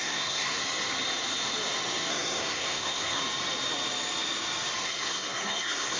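Small electric RC helicopter and quadcopter motors and rotors whirring: a steady, even whine with a hiss, several models flying at once.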